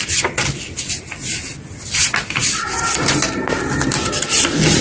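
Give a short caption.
Coloured paper being folded back and forth into a fan: faint, irregular rustles and soft crackles as fingers crease each fold flat.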